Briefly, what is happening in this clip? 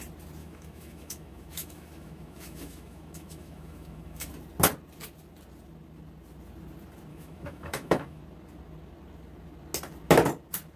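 Scattered knocks and clicks from handling craft materials and artificial flowers on a tabletop.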